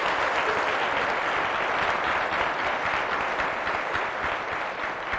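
Large seated audience applauding steadily, the clapping thinning out near the end.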